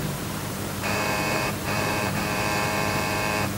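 Steady electrical buzz with many overtones over a low mains-type hum. The buzz breaks off for about a second shortly after the start and briefly twice more in the middle, while the low hum carries on.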